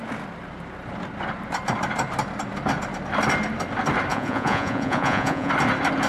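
Backhoe loader's diesel engine running while its boom and bucket linkage clank and rattle. The rattling gets busier from about one and a half seconds in.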